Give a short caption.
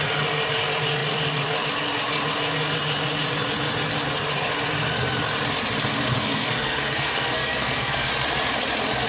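Handheld rotary tool running steadily with an abrasive bit grinding rust off a steel knife blade.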